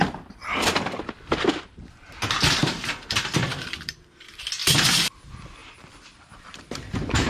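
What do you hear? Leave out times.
A series of thunks and clatters as junk is handled and dropped onto a pickup bed piled with bicycles and scrap metal.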